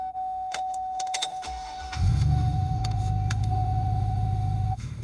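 GMC Denali's 6.0-litre V8 being started from inside the cab. There are a few key clicks, then it cranks and fires a little over one and a half seconds in and settles into a deep, steady idle. A steady high beep sounds until near the end.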